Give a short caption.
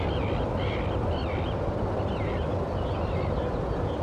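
Songbirds singing in a morning chorus.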